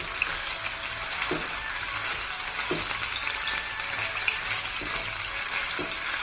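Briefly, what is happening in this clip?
Cauliflower florets sizzling steadily in hot oil in a pan as they fry to a light golden colour, with a few knocks of a silicone spatula against the pan as they are turned.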